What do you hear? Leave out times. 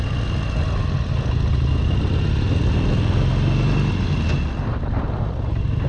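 Harley-Davidson Sportster Seventy-Two's 1200 cc air-cooled V-twin running while riding, heard close to the engine, with wind and road noise.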